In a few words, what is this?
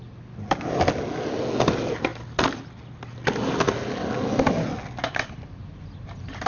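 skateboard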